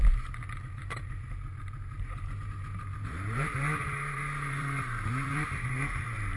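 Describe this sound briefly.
Snowmobile engine, the two-stroke of a Polaris RMK Assault, revving with the throttle as the sled ploughs through deep powder.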